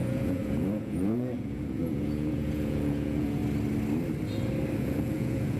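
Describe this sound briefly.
Passenger train carriages rumbling past a level crossing while the automatic crossing alarm sounds a repeating tone.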